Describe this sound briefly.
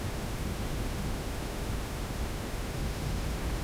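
Steady, even hiss of recording noise from the microphone and recording chain, with no other sound.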